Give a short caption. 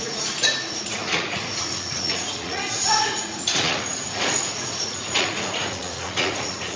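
Draft horses standing in harness, with scattered short clinks and knocks from harness and hooves, over indistinct voices.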